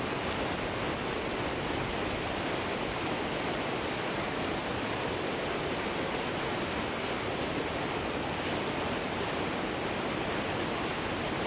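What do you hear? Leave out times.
River rapid rushing over boulders: a steady, even rush of whitewater with no break.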